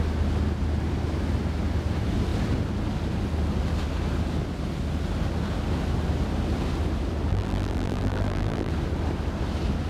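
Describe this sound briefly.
Loud, steady rushing of the churning wake thrown up at the stern of the fast passenger ferry Mørejarl under way at speed, with a steady low engine hum underneath and wind buffeting the microphone.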